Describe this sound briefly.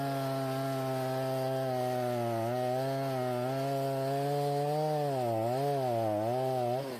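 Two-stroke gas chainsaw cutting through a fallen log at high revs, its pitch wavering as it is loaded in the cut.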